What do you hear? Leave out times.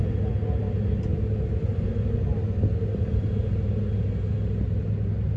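Heavy diesel engine of a wheel loader running steadily with a low rumble.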